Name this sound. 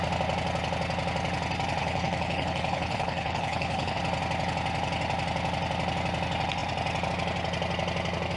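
motorcycle engine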